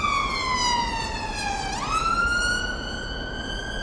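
Ambulance siren wailing: one slow cycle whose pitch falls for about two seconds, snaps back up, then climbs slowly again.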